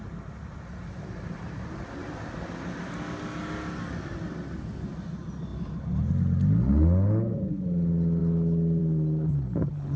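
Car engine running low at first, then revving hard from about five and a half seconds in: the revs climb steeply and hold high, drop briefly with a short click near the end, and climb again.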